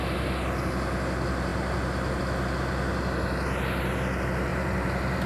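Diesel engine of a Caterpillar tracked excavator running steadily with an even low drone, working to lift a pickup out of the river.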